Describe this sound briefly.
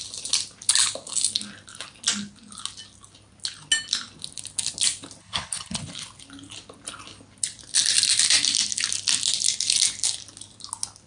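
A person chewing and crunching crispy fried fish with rice: many short crackles.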